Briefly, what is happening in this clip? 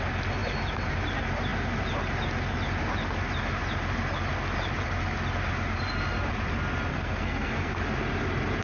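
Diesel engine of a yellow earthmoving machine running steadily.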